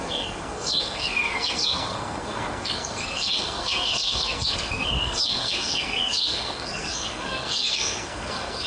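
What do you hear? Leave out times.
Common starling singing: a long, unbroken run of short chattering notes mixed with a few slurred whistles.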